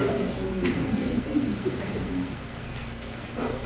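Low, indistinct voices and soft chuckling in the room after a funny story, trailing off about halfway through.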